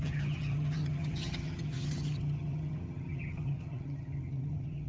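A steady low motor hum, easing off slightly after about four seconds. Over it in the first two seconds come light crackling rustles of grape leaves brushing against the phone.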